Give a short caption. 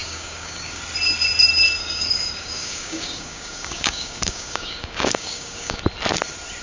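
Small birds chirping in short high calls.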